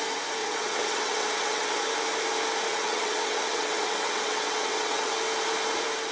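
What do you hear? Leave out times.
Abrasive blast cabinet in use: compressed air and grit hiss steadily from the blast gun onto a metal part of a book press, over a steady hum.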